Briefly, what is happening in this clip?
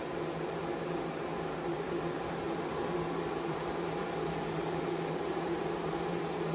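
Many grid-tie solar inverters running together on test benches.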